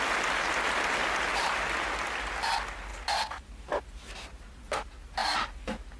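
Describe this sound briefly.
An ebony veneer being pressed down by hand onto a freshly glued guitar headstock.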